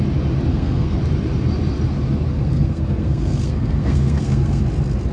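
Steady low rumble of a moving car's road and engine noise inside the cabin, picked up by a phone's microphone.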